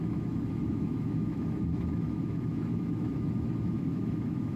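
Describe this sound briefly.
Jet airliner cabin noise while taxiing: a steady low rumble from the engines at taxi power and the aircraft rolling along the taxiway, with a faint steady whine above it.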